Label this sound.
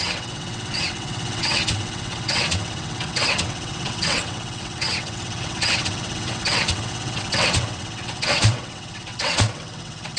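pile driver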